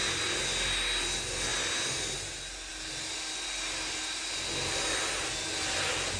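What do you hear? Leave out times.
Carpet-cleaning extractor hissing steadily through an upholstery extraction tool being drawn across fabric.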